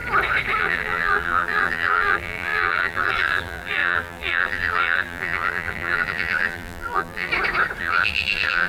Frogs in the night, Zoom H4n Pro